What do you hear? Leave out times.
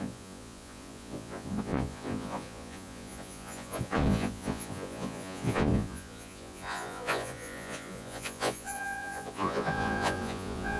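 Car doors opening with small knocks.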